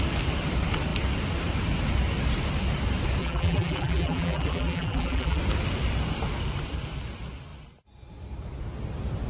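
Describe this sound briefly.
Outdoor woodland ambience: a steady hiss with a few sharp clicks and several short, high bird chirps.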